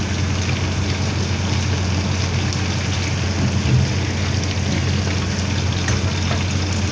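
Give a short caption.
Chicken wings deep-frying in hot oil in a wok: a steady sizzle of bubbling oil with occasional sharp pops and crackles, the skin frying toward a deep golden crisp.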